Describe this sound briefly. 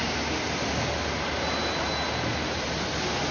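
Steady rumble and hiss of a large hall's background noise, with a low mechanical hum running under it.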